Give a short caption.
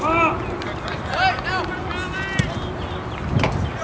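Scattered shouts and calls from players and spectators across an outdoor soccer field, over steady outdoor background noise.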